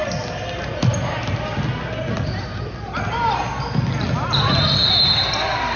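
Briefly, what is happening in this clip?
Basketballs dribbling on a hardwood gym floor during a game, echoing in a large hall, over a steady murmur of spectators' voices. A few short high-pitched squeaks come through at intervals.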